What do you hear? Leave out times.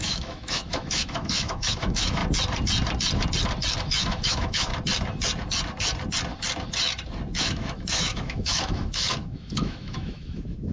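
Hand ratchet wrench clicking in rapid runs as it tightens the bolt of a stainless steel exhaust band clamp.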